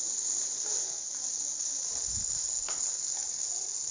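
Metal spatula and wooden spoon stirring fried rice in a wok, with one sharp scrape or click about three seconds in, over a steady high-pitched hiss.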